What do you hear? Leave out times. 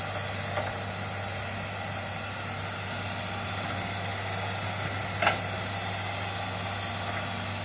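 Crawler excavator's diesel engine running steadily under work, with a few sharp metallic clanks as it turns and moves.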